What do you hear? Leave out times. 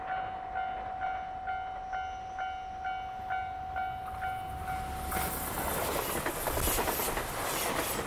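JR Shikoku 2000 series diesel multiple unit running over a bridge with a steady rumble.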